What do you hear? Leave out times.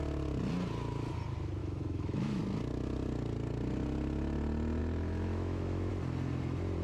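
Sport quad engines revving up and down in repeated rising and falling sweeps over a steady engine drone, as a Yamaha YFZ450R's single-cylinder engine is throttled to hold a wheelie alongside the camera quad.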